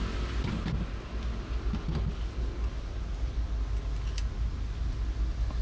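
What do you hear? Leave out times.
Metal parts being handled on a workbench: a few scattered knocks and clicks.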